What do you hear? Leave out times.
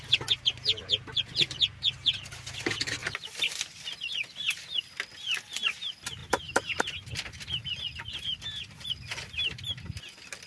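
Domestic chickens: young chicks peeping in quick, high, falling chirps almost without pause, with hens clucking.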